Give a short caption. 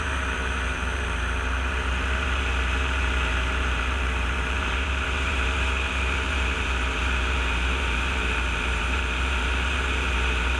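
Powered paraglider's engine and propeller running steadily in level flight, a constant drone whose pitch drifts slightly a couple of times.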